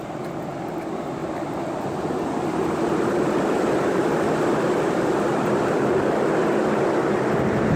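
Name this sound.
wind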